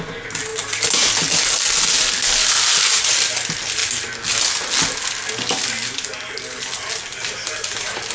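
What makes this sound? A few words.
shrink wrap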